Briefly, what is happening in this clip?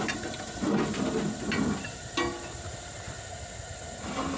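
Scattered light metal clicks and knocks from a griddle and utensils on a camp stove.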